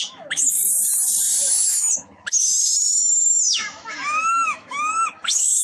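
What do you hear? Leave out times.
Infant long-tailed macaque screaming and crying: runs of short, rising-and-falling squeals broken by a few long, shrill screams. This is the distress calling of a baby left by its mother.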